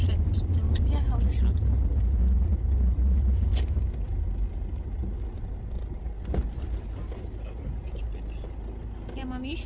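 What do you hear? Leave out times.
Toyota Hilux driving slowly, heard from inside the cab.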